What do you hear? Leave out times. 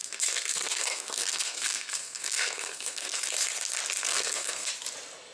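Foil card-pack wrapper crinkling and tearing as a pack of hockey cards is opened.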